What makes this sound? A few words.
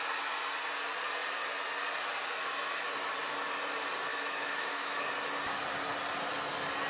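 hair dryer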